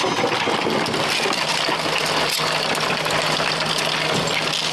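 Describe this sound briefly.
Truck engines idling steadily, with indistinct voices.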